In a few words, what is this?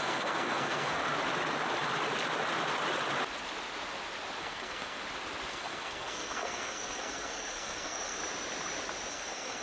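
stream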